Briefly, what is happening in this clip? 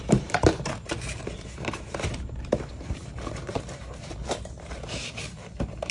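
Cardboard packaging being handled and slid apart, with plastic wrap crinkling and tearing, as a set-top box is unpacked.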